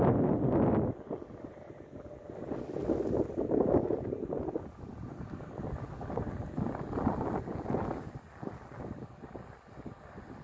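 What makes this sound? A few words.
wind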